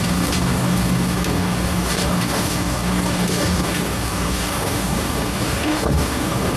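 Light clicks and taps as yakitori skewers are handled and dipped in sauce at a stall grill, over a steady low hum, with one louder knock about five and a half seconds in.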